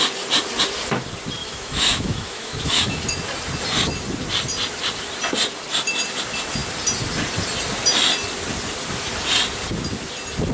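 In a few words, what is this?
bee smoker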